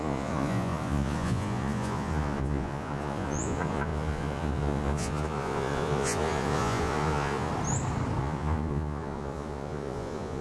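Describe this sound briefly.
Street traffic: a steady rumble of car and motorbike engines running close by.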